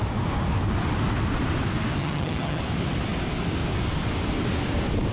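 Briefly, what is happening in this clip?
Ocean surf breaking over a rocky shore, a steady rush with wind buffeting the microphone.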